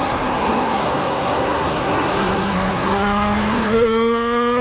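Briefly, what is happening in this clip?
600cc race motorcycle engine at racing speed.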